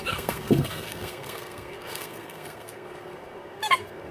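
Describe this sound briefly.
Dog playing with and mouthing a plush toy.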